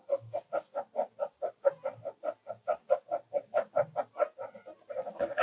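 Pencil hatching on drawing paper: faint, quick, even strokes, about five a second, laying in half-tone shading, with a quicker flurry of strokes near the end.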